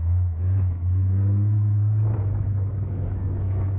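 Custom off-road buggy's Honda engine running steadily under way on a dirt track, a deep drone that edges up in pitch about a second in. Scattered knocks and rattles from the chassis over the rough ground join in from about halfway.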